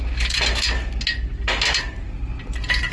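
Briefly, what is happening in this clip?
Metal mini fluted (bundt) baking pans clattering and clinking as they are handled and shifted on a store shelf, in irregular bursts of knocks, over a steady low hum.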